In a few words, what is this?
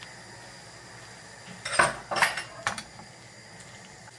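frying pan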